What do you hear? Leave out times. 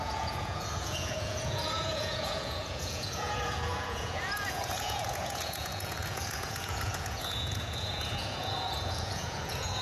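A basketball being dribbled and sneakers squeaking on a hardwood gym floor during a game, with indistinct voices of players and spectators throughout, all echoing in a large gym.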